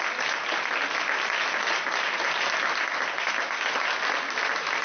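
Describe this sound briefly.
Audience applauding, breaking out all at once and keeping up a steady, dense clapping.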